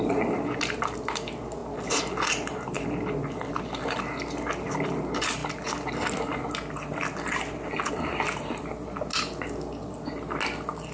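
A person biting and chewing Korean-style fried chicken wings, pulling the meat off the bone: a steady run of small crunches and mouth clicks, with two sharper ones near the end.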